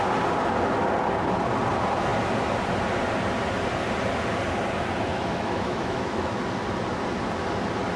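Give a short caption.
Small roadside waterfall cascading down a mossy rock face: a steady rush of falling and splashing water.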